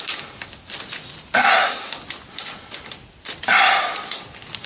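MRE beverage powder pouch, a stiff laminated foil packet, crinkling and crackling in the hands as its top is pulled to tear it open: small scattered clicks with two longer crackly rustles, about one and a half seconds in and about three and a half seconds in.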